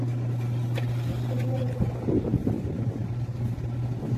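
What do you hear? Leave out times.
Metal parts and hand tools handled on top of an engine: rustling and knocking.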